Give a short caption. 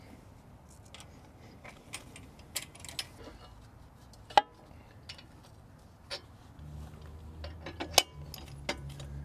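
Scattered metal clinks and clicks of steel pins, clevises and hitch arms being handled and fitted by hand on a John Deere 1025R's three-point hitch.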